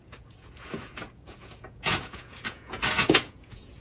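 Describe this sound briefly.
Rustling and crinkling of packaging being handled.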